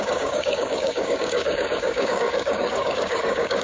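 G-scale model train running through snow on its track, a steady crackling rush of wheels and motor.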